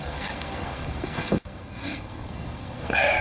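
Mostly faint background with a single click about halfway through; in the last second, hydraulic oil starts pouring from a jug into a funnel, a faint steady flow.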